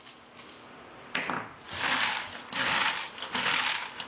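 Hands squeezing and massaging shredded raw cabbage with salt in a mixing bowl: crisp, crackly crunching in repeated bursts, working the salt in to draw out the brine. A single sharp click comes a little over a second in, just before the crunching starts.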